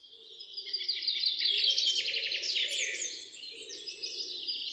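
Birdsong ambience: many small birds chirping and twittering in quick, overlapping calls, swelling about a second in and easing off after about three seconds.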